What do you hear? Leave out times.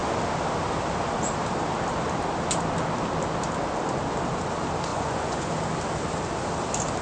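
Steady outdoor background hiss.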